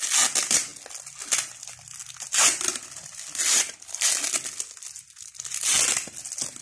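Clear plastic packing wrap crinkling and tearing in repeated short bursts as it is pulled and cut off the steel-cable drum of a new winch.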